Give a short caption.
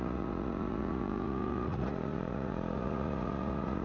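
KTM 1290 Super Duke GT's V-twin engine running under way.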